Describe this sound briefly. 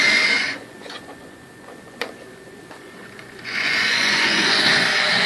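Small DC motor of a Bachmann Brooklyn Peter Witt HO scale model streetcar running, a steady whir with a faint high whine as it rolls along the track.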